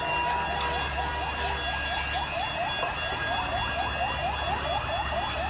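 Car alarm sounding a rapid, unbroken run of short rising whoops, over a steady low rumble.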